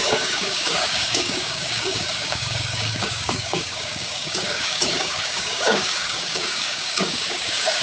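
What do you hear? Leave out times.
Chopped onions, tomatoes and bay leaves sizzling in hot oil in a steel karahi, with a spatula clicking and scraping against the pan as they are stirred.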